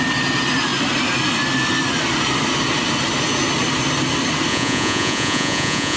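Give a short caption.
Small homemade turbojet engine run up to full power on a test stand.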